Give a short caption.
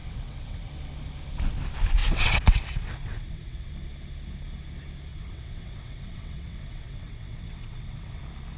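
Gyroplane engine idling steadily.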